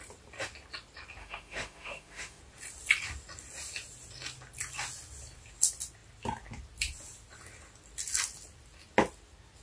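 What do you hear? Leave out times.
Close-up eating sounds of someone chewing fried milkfish and rice by hand: soft irregular mouth smacks and crunches, with a few sharper clicks.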